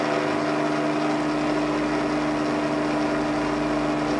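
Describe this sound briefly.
Helicopter engine and rotor noise heard from inside the cabin in flight: a steady, loud drone made up of several held pitches.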